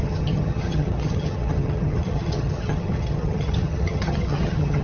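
Steel wire whisk stirring thick chocolate cake batter in a glass bowl, its wires ticking faintly and irregularly against the glass, over a low steady hum.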